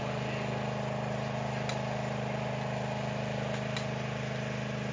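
An engine running steadily, with a few sharp clicks from rifle shots at the shooting station: one about two seconds in and two close together near four seconds.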